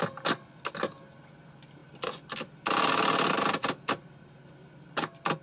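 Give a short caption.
1973 Olympia SM9 manual typewriter being typed on: sharp keystroke clicks in irregular runs with short pauses between words.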